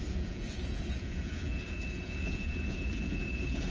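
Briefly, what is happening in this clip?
Freight cars of a manifest train rolling past close by: a steady rumble and clatter of steel wheels on the rails.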